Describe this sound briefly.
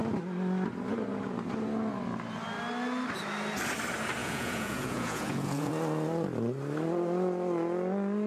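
Ford Fiesta R5 rally car's turbocharged 1.6-litre four-cylinder engine revving hard, the pitch climbing and dropping again and again through gear changes, with abrupt cuts between passes.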